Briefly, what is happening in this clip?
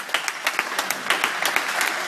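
Spectators clapping.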